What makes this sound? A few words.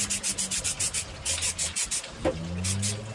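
spray can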